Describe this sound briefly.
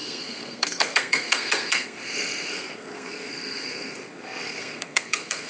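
Kittens in a cage.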